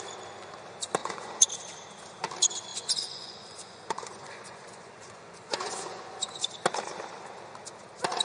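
Tennis rally on a hard court: sharp racquet strikes and ball bounces every second or so, with short high squeaks of shoes on the court surface.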